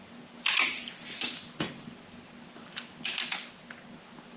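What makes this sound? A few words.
torque wrench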